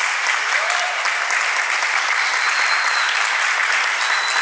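Group of people applauding: a dense, steady patter of hand claps.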